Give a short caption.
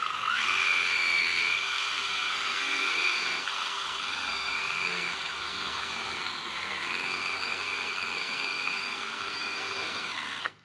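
Cordless drill with a large bit boring a hole into a thick woody vine.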